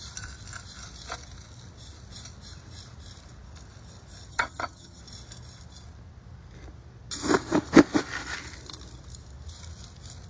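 Coarse granular bonsai soil poured from a metal scoop into a bonsai pot, the grains rattling and clinking against the pot and scoop. A few sharp clicks come midway, and a louder run of clinks about three-quarters of the way through as a bigger scoopful lands.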